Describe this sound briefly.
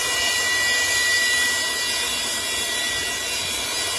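Antonov An-225's six D-18T turbofan engines running steadily at taxi power: a high, even whine over a broad rushing noise.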